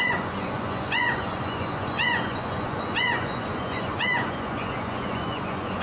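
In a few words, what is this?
gull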